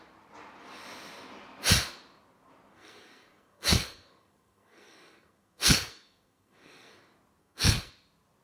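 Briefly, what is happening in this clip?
Bhastrika (bellows) breathing.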